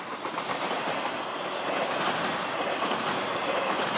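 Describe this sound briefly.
Intermodal freight train cars rolling past close by: a steady, continuous noise of steel wheels running on the rails.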